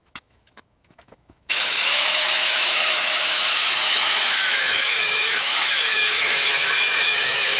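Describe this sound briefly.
Angle grinder with a cutting disc slicing through the steel shell of a sealed fridge compressor.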